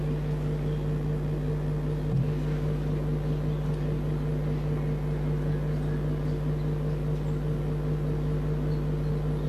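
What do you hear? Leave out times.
Steady low hum over faint room noise.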